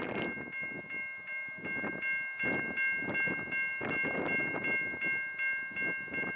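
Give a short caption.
Level-crossing warning bell ringing steadily while wind gusts buffet the microphone.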